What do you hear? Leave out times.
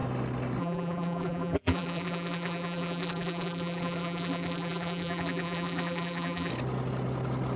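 Bulldozer engine running steadily, heard from the operator's seat, with a strong low hum.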